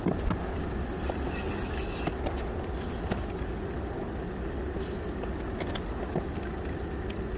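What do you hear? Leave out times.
Scattered sharp clicks of a caulking gun's trigger and rod as adhesive beads are run along wooden floor joists, over a steady low hum.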